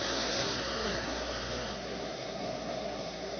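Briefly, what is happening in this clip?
Bench grinder running with a wire wheel, a rusty ball-peen hammer head pressed against it so that the wire brushing on the steel comes and goes as a high hiss over the steady motor hum, cleaning the rust off the head.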